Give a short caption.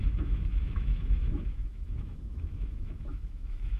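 Strong wind buffeting the microphone of a GoPro action camera on a kayak.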